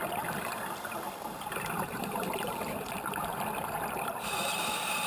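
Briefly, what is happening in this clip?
Scuba diver breathing through a regulator underwater.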